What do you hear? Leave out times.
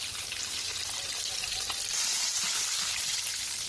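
Besan-battered fish pieces deep-frying in hot oil in a steel pot: a steady sizzle, with a few light knocks as the pieces are turned.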